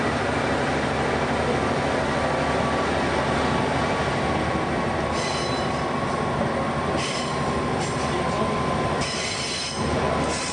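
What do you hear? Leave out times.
KiHa 48 diesel railcar pulling away and running along the line, heard through an open window: a continuous rumble of engine, wheels and rushing air.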